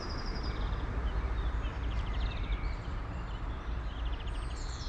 all the mornings of the ... - apr 20 2013 sat
Maribor, Slovenia, 20 April 2013, 08:22